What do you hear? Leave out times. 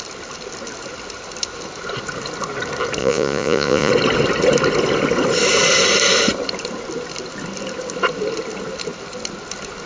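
Scuba regulator breathing underwater.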